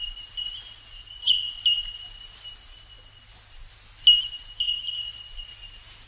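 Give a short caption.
Bell miners calling: a steady high ringing of many overlapping bell-like notes.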